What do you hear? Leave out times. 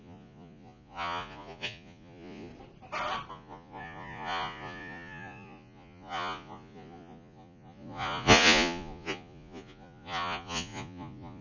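Chickens clucking and a rooster crowing repeatedly, with several sharp cracks from a .22 PCP air rifle among them.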